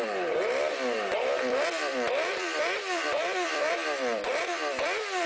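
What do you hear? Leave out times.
Sport motorcycle engine revved again and again in quick throttle blips.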